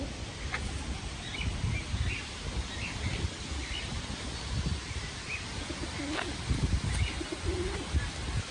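Pigeons cooing, with a low call near the end, and small birds giving brief high chirps here and there over low background noise.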